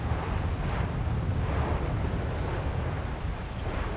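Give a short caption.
Low, steady rumble of an erupting volcanic vent churning and spattering lava.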